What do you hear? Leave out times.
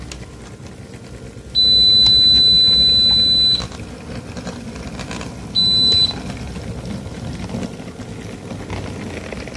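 Sound-equipped model steam locomotive.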